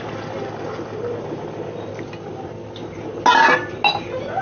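Metal kitchenware clanking against a pressure cooker pot: one loud, ringing metallic clatter about three and a half seconds in, followed straight away by a lighter knock, over a faint steady hiss.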